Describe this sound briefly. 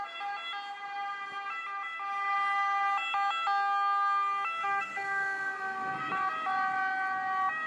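Emergency vehicle sirens.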